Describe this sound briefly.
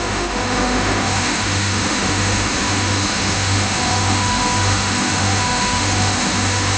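Steady hiss and hum with a low pulsing throb, as compressed air pushes old oil out of a Kaiser Sigma screw compressor's oil tank through a drain hose.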